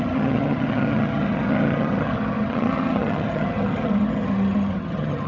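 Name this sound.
truck engine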